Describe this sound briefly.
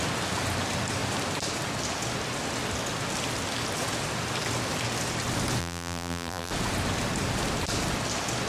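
Steady rain falling on grass and vegetation, with a few sharp single ticks standing out from the patter.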